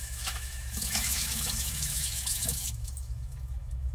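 Tap water running into a small stainless steel saucepan of broccoli florets being rinsed in the sink, with a faint clink or two of the pan; the water stops about three seconds in. A low steady hum runs beneath.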